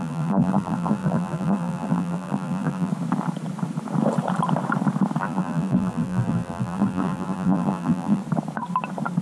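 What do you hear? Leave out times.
Muffled underwater sound picked up through a submerged camera's waterproof housing: a steady low rumble with frequent small clicks and knocks.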